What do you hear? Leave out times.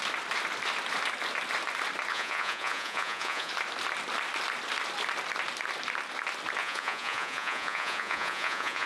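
Audience applauding. The clapping breaks out suddenly and holds steady and dense.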